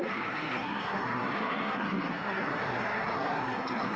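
Steady rush of background noise from traffic passing on the bridge road, with a brief rising voice sound at the very start.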